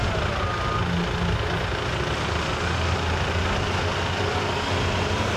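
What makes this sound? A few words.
construction machinery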